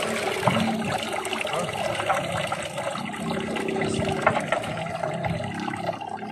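Water trickling and splashing as it drains out of an outboard motor that was sunk in the river and now will not start.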